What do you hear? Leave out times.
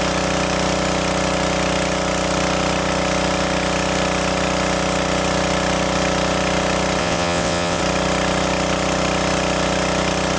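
Small engine-driven water pump running steadily at a constant speed while it draws water out of a lake.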